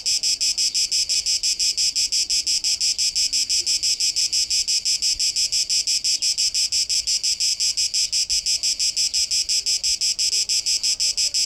Sound effects > Animals
250710 20h40 Esperaza Gare Trains - Grasshopper up the big tree - MKE600
Sennheiser MKE600 with stock windcover P48, no filter. Weather : Clear sky, little wind. Processing : Trimmed in Audacity.